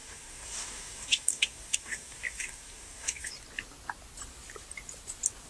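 A cat chewing a small piece of raw beef: faint, irregular little clicks and smacks of its mouth.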